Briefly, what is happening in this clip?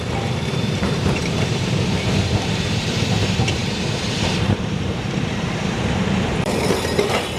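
Electric trams running on street tracks, their steel wheels clattering over the rails. The sound shifts abruptly a few times, and a steadier hum joins in the later part.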